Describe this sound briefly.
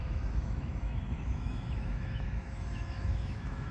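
Delta Ray One RC airplane's electric motor and propeller buzzing overhead, its pitch wavering up and down as the plane flies around, over a low rumble.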